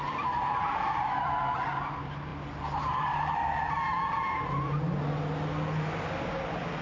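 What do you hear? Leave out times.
Car tyres squealing in two long skids as a red convertible swerves round on a wet street, its engine running underneath.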